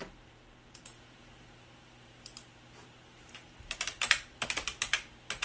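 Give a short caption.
Typing on a computer keyboard.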